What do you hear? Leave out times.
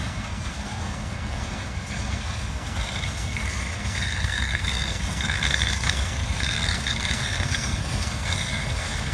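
CSX freight train passing on its climb up a mountain grade: a steady, loud, low rumble.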